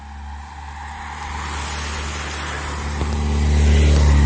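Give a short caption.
A group of racing bicycles rushes past.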